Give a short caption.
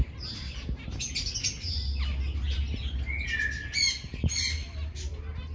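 A small flock of zebra finches calling: many short calls, one after another, with no steady rhythm.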